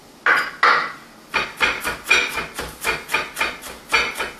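Chef's knife slicing bell peppers into thin strips on a cutting board. Two knocks come about half a second in, then a steady run of knife strokes on the board at about four a second.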